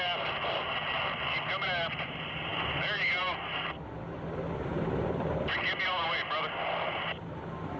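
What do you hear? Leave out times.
S-64F Air Crane heavy-lift helicopter's twin turbines and rotor droning steadily, heard through the cockpit intercom, with indistinct radio chatter underneath.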